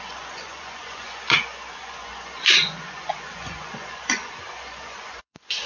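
Three sharp clicks about a second apart, the middle one the loudest, with a fainter tick between the last two, over faint background hum; the sound cuts out briefly near the end.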